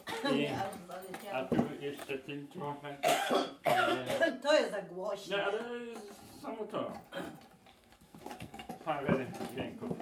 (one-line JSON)
{"title": "Hopowo, Polska - Burczybasy, old Kashubian instrument", "date": "2014-06-14 12:09:00", "description": "Dźwięki nagrane w ramach projektu: \"Dźwiękohistorie. Badania nad pamięcią dźwiękową Kaszubów.\" The sounds recorded in the project: \"Soundstories. Investigating sonic memory of Kashubians.\"", "latitude": "54.26", "longitude": "18.24", "altitude": "229", "timezone": "Europe/Warsaw"}